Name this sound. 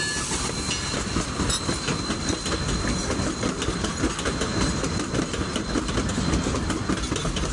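steam train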